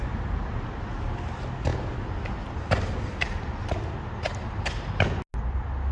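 Footsteps on a stone towpath under a brick canal bridge arch: sharp clicks about twice a second, each with a short echo, over a steady low rumble.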